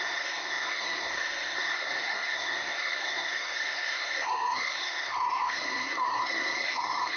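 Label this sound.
milling machine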